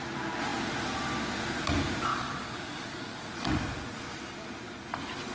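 A metal kamaboko knife scraping and smearing fish paste across a plastic cutting board, working it to draw out stickiness and push out air. Two sharp knocks come about two and nearly four seconds in, followed by a couple of light clicks.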